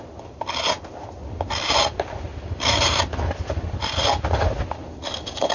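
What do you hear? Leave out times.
Carving knife taking short thumb-push slicing cuts on the thin rim of an unseasoned green-wood cup.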